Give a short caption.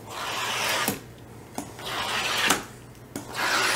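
Plastic shrink-wrap being slit and stripped from a stack of cardboard trading-card boxes, with the boxes being handled: a string of irregular rubbing, scraping swishes.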